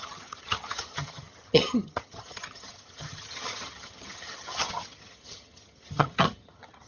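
Clear plastic packaging crinkling and rustling as it is handled and pulled off a cardboard box of doll clothes. A few short, sharp sounds stand out, two of them close together near the end.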